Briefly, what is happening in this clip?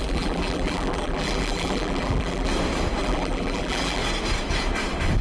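Freight train of gondola wagons rolling past, the wheels clattering rhythmically over the rail joints.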